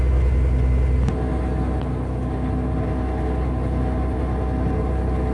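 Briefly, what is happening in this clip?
Diesel engine of a Venetian vaporetto (water bus) running steadily underway.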